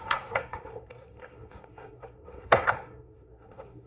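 A deck of tarot cards being hand-shuffled: a quick run of soft card taps and flicks in the first second, then one louder slap of cards nearly three seconds in. The cards are new and stiff, not yet broken in.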